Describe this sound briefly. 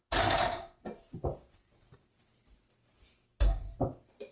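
Knocks and thuds from a mini basketball game on an over-the-door hoop.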